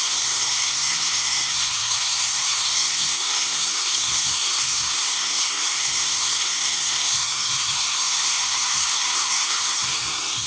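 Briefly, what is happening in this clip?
Electric angle grinder running steadily as it grinds down the worn contact faces of Nissan TD27 diesel rocker arms.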